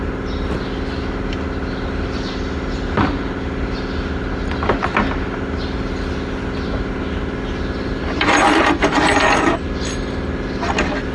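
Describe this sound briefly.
Hand tools clinking against the metal of a Nissan GE13 diesel engine's cylinder head during injector removal.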